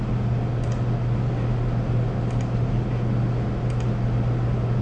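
Steady low hum and hiss of background noise, with a few faint clicks of a computer mouse.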